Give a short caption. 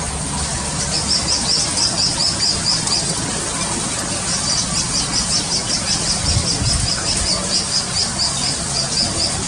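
Malaysian pied fantail fledgling begging for food.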